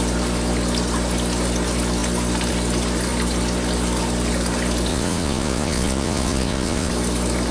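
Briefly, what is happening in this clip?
Turtle-tank water filter running: a steady trickle and pour of water with a low, even hum underneath.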